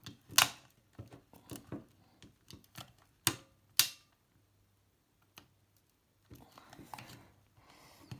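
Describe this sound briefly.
Screwdriver prying at the hinge of a BottleLox plastic security cap.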